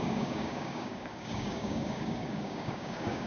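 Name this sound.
wind and waves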